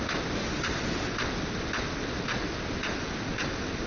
Green Ln, Malton, UK - field irrigation system ...
field irrigation system ... parabolic ... Bauer SR 140 ultra sprinkler to Bauer Rainstar E irrigation unit ... standing next to the sprinkler ... as you do ...
England, United Kingdom